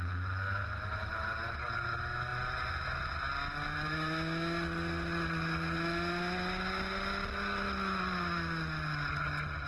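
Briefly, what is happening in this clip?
ROK 125cc two-stroke kart engine at racing speed, heard from on board the kart. Its pitch climbs steadily on the straights and drops sharply when the driver lifts for corners, again and again, over a steady low rumble.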